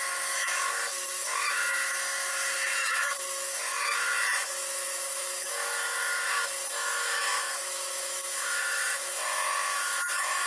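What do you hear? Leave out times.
Belt grinder running steadily while a wooden knife handle of Osage orange is sanded on the belt, the motor's whine overlaid by a scraping rub that swells and fades as the wood is pressed on and eased off.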